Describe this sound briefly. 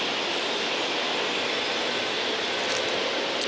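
Steady outdoor background hiss, like distant road traffic.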